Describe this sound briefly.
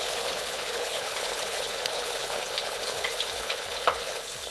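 Hot oil in an electric deep fryer sizzling and crackling steadily around pieces of paper, one of them a wet paper towel, with scattered small pops.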